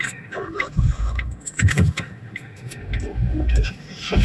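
Car cabin while driving: a low engine and road rumble that comes and goes, with scattered light clicks and knocks.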